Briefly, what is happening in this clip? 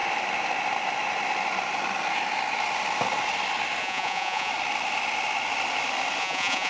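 Electric food processor running steadily, its blade chopping a wet coriander, onion and hot-pepper sauce fine.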